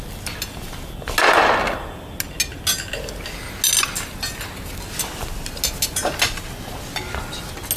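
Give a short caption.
Cutlery and dishes clinking at a dinner table: scattered sharp clicks of spoons and utensils on plates.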